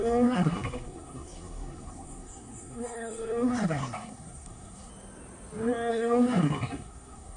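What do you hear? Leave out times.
Lioness roaring.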